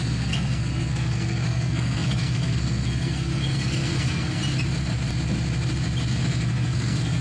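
Engine and road noise of a moving vehicle heard from inside its cabin: a steady low hum with no changes in speed.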